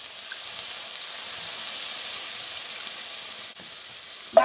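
Lemon juice sizzling as it hits a hot frying pan of chicken drippings and ground spices: a steady hiss.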